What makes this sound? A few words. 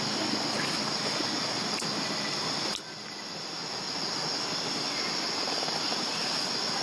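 insects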